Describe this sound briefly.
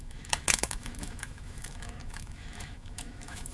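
Packaging on a CD box set being picked and peeled open by hand, with soft crinkling and tearing broken by irregular sharp crackles.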